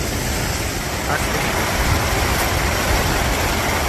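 Steady rush of flowing water, with a low rumble beneath.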